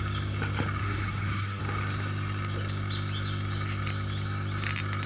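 Forest birds calling on a wildlife documentary's soundtrack, playing through a television: many short chirps and falling whistles over a steady background drone and a low hum. A few short clicks come about four and a half seconds in.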